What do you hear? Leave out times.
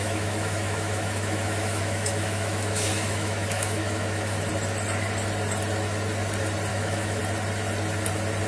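A steady low electrical-sounding hum, with a wooden spatula stirring thick gravy in a nonstick pan and giving a few faint scrapes and ticks.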